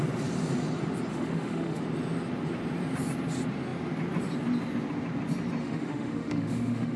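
Steady rumble of engine and tyres from a car cruising at highway speed, heard from inside the cabin.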